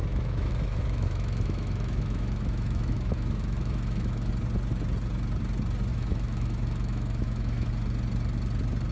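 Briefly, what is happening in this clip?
Engine of a wooden river boat running steadily, a low, even drone.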